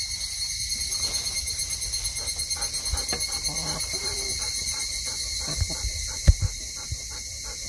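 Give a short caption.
Steady chorus of insects trilling in a high register throughout, with a low rumble and a few sharp knocks.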